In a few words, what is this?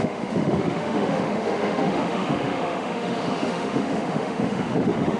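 train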